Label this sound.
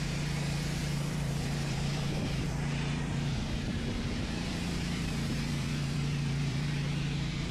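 engine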